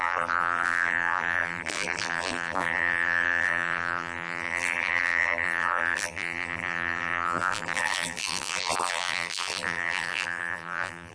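Frogs calling in a steady, wavering chorus from the lake, overlaid by water splashes at the margin: a couple of sharp splashes about two seconds in and a louder flurry of splashing about eight to ten seconds in.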